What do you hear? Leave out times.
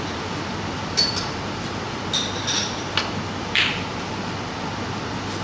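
Steady hum of room noise.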